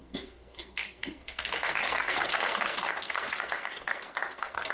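Audience applauding: a few scattered claps at first, then the clapping swells into full, dense applause about one and a half seconds in.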